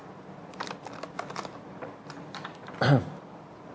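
Scattered small clicks and handling noises as a man drinks water, with one short voiced sound from him about three seconds in.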